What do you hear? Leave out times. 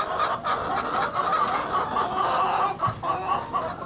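Several hens clucking continuously, short repeated calls overlapping one another.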